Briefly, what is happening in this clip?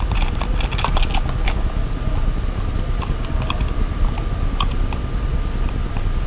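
Hard plastic clicking and ticking as a bolt with an LED kit is turned by hand into a plastic diabolo cup.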